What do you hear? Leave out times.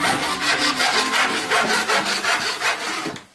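Handsaw cutting through a wooden tabletop in fast, even strokes.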